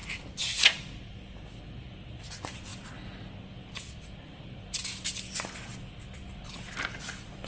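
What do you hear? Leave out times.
Pages of a thick paperback manga omnibus being leafed through by hand: soft, irregular paper rustles and swishes, over a faint steady low hum.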